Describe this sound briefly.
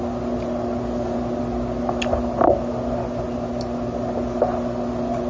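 Steady low hum throughout, with a few sharp clicks and knocks from eating at the table.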